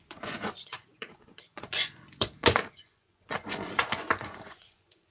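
Plastic wrestling action figures knocking and clattering against a toy ring in several bursts, with a sharp knock about two and a half seconds in.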